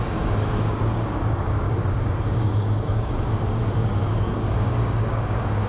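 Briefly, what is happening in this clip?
Motorcycles at expressway speed, heard from a moving bike: heavy wind rumble over engine noise.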